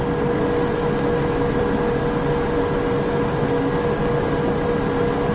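Steady droning hum and hiss with one constant tone, unchanging throughout.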